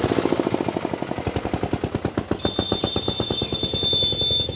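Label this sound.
crossing alarm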